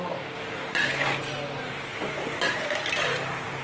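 Metal spatula stir-frying bean sprouts and vegetables in a large metal wok, scraping through the food and clanking sharply against the pan about a second in and again about two and a half seconds in.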